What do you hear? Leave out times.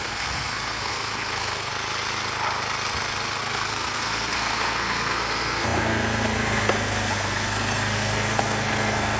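An engine running steadily.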